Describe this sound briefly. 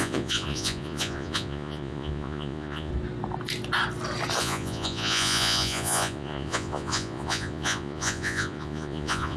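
Close-miked eating sounds of someone biting and chewing sticky braised meat: many wet smacks and clicks of the mouth.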